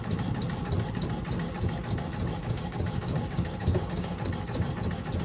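Small wooden motorboat's inboard engine running steadily at low cruising speed, a low rumble under a faint wash of water and wind noise.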